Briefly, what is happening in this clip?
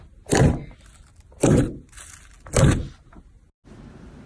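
Slime being pressed and squeezed.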